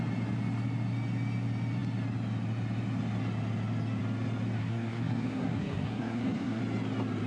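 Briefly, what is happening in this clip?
Diesel engine of an SDLG motor grader running steadily under work.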